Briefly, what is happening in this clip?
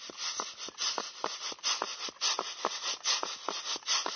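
Ragi (finger millet) grain rustling and pattering on a woven bamboo winnowing tray as it is shaken and tossed by hand, in a quick, even rhythm of soft strikes.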